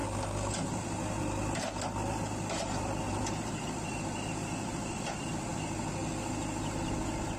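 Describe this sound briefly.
JCB 3DX backhoe loader's diesel engine running steadily while the backhoe arm digs soil, with scattered short knocks and clanks from the bucket and arm.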